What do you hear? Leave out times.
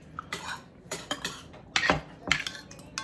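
Metal forks and spoons clicking and scraping against dinner plates during a meal.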